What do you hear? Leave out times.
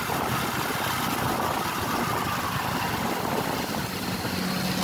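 Motorcycle engine running on the move, with wind buffeting the microphone in a continuous rushing rumble.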